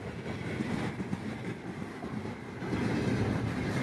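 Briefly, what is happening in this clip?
Container flatcars of a long freight train rolling past close by: a steady low rumble of wheels on the rails.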